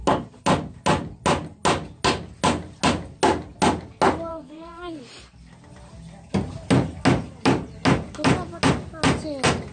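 A hammer striking wooden roof framing overhead in a steady run of blows, about three a second. The blows stop for about two seconds a little past halfway, then resume.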